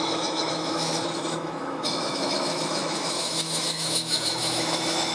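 A lathe turns a cast orin (Buddhist standing bell) while a cutting tool shaves metal from it. It is a steady scraping hiss over the machine's low hum. This is the cutting stage that sets the bell's thickness and shape, and with them its sound.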